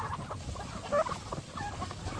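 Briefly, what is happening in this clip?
A flock of chickens clucking, many birds calling over one another at once, with a few short knocks mixed in.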